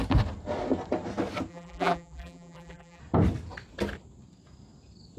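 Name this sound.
hammer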